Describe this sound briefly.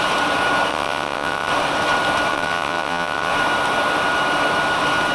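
1999 Nova Bus RTS-06 transit bus with its Detroit Diesel Series 50 engine running steadily, a constant high whine over even engine noise, with no rise or fall in pitch.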